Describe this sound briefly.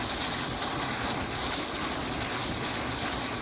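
Train running, a loud, steady noise.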